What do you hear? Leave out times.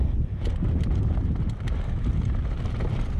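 Mountain bike, a Transition Patrol, descending dirt singletrack at speed, heard through a GoPro on the rider. There is a constant low rumble of tyres on dirt and wind on the microphone, with frequent clacks and rattles from the bike over roots and rocks.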